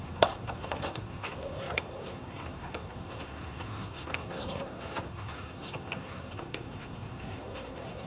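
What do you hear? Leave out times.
Small metal tool scraping and rubbing along a glued wooden table leg, working off the glue squeeze-out, in slow repeated strokes with small clicks and taps between them.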